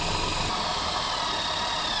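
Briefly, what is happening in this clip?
DeWalt cordless drill spinning a step drill bit through the sheet-metal inner panel of a car hood.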